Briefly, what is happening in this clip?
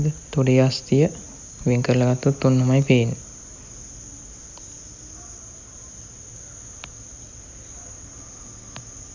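A man speaking in short phrases.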